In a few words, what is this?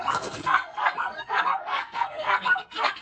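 dogs and birds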